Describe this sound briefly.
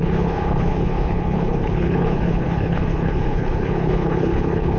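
Honda Wave 110i's single-cylinder four-stroke engine running at a steady cruise, holding an even pitch, with wind rumble on the microphone from riding.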